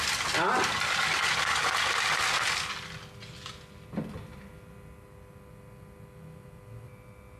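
Ice and salt rattling in a metal pot as it is shaken, a dense grainy rattle for about three seconds, then a single knock of metal.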